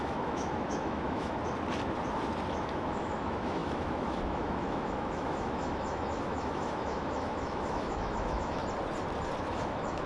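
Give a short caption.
Outdoor tropical forest ambience.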